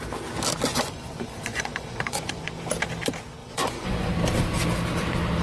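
Plastic dashboard trim panels around a Toyota Avalon's steering column being handled and snapped into place: a series of sharp clicks and taps. About three and a half seconds in, a steady low hum starts.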